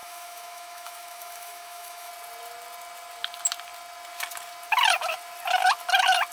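Plastic-gloved hands squeak and squelch as they work chili paste into wet napa cabbage in a plastic basin. Three short squeaky bursts come close together about five to six seconds in, over a steady faint hum.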